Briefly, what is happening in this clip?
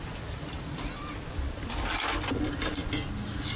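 Scattered clinks of a metal strainer against stainless-steel pots and water splashing as boiled balut duck eggs are lifted out and set into a bowl of water, over a low steady rumble.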